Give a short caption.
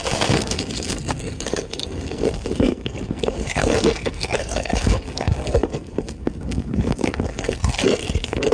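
Close-miked ASMR eating of a crispy fried chicken drumstick: loud, irregular crunching bites through the breaded coating, and chewing.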